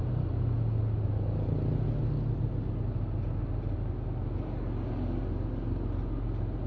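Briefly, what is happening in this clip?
Steady low rumble of a running vehicle engine, with no clear changes in pace.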